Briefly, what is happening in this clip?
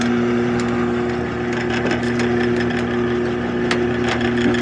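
Towboat outboard motors idling steadily, with scattered sharp knocks and clicks over the hum.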